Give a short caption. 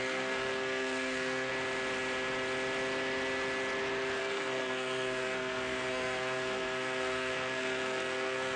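Electric motor and propeller of an RC motor glider running at a steady speed, heard from on board as a constant pitched hum with wind hiss.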